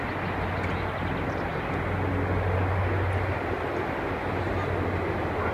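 Police helicopter's steady drone, with a low hum that swells slightly about two seconds in.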